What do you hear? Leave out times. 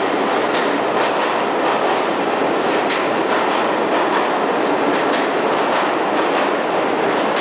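New York City subway train running through an underground station: a steady, loud rumble of steel wheels on rail.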